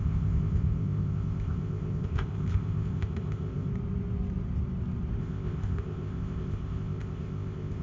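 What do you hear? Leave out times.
Airbus A330-300 cabin noise while taxiing: a steady low rumble of the engines at taxi idle and the wheels rolling.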